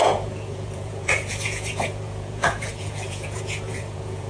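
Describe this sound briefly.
Hands rubbing pomade between the palms and working it into the hair.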